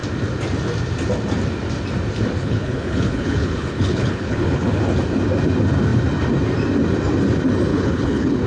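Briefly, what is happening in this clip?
Long freight train of covered box wagons rolling past, a steady rumble with the clickety-clack of wheels over rail joints and occasional sharp knocks.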